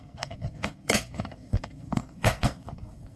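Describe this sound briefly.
Plastic DVD case being handled.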